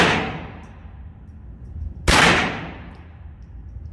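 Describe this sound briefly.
Ruger 10/22 semi-automatic .22 LR rifle firing CCI Mini-Mag 36-grain hollow-point rounds, each shot echoing in an indoor range.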